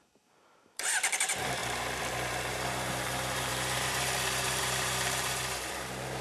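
A 2008 Honda CBR600RR's inline-four engine turned over by the electric starter about half a second in, catching within a second and settling into a steady idle. It is being run after an oil change to circulate the fresh oil and fill the new oil filter.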